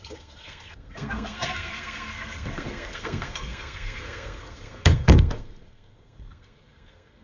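A toilet flushing: a rush of water that swells about a second in and dies away, then two heavy thumps in quick succession about five seconds in, the loudest sounds here.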